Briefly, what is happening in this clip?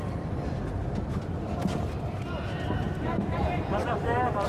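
Boxing arena crowd noise with shouting voices.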